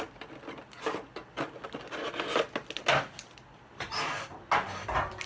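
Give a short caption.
Handling a metal Pokémon card tin and the packs inside it: irregular clicks, knocks and rustling.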